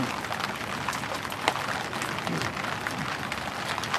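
Steady rain pattering on surfaces, with many scattered single-drop ticks.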